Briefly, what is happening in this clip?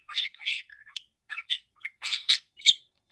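Budgerigar chattering in bursts of chirps and warbles.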